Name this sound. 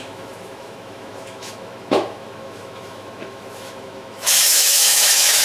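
running water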